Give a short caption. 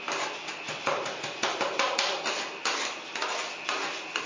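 Two metal spatulas chopping and tapping on a stainless-steel cold plate, breaking a chocolate wafer bar into crumbs for rolled ice cream.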